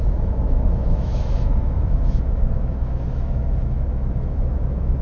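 Steady low road and engine rumble inside the cabin of a 2018 Toyota Camry XSE V6 driving up a highway on-ramp, with a brief faint hiss about one and a half seconds in.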